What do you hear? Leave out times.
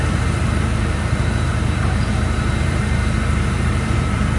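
Fire engines' diesel engines and pumps running steadily at a fire scene: a low rumble with a steady high-pitched whine on top.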